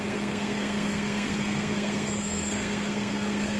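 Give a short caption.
Steady din of a can production line, machinery and conveyors running, with a constant hum.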